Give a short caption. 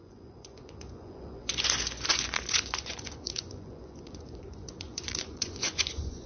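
Small clear plastic bags of square diamond-painting drills crinkling as they are handled and pressed between the fingers.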